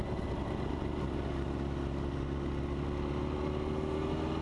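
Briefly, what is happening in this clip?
Motorcycle engine running at road speed, with wind noise over the microphone.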